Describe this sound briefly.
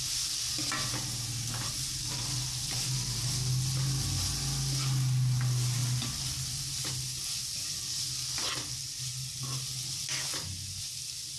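Diced beetroot sizzling in hot oil in a frying pan, with scattered clicks and scrapes of a spatula stirring it.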